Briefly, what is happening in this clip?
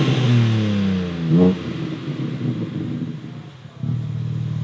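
BMW M4 G82's S58 twin-turbo straight-six idling through its exhaust with both exhaust valves held open by an aftermarket valve controller.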